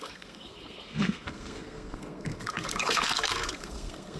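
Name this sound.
fish splash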